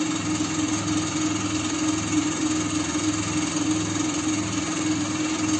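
Steady low machine hum with a faint regular throb.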